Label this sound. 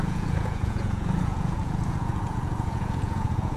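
motorcycle engine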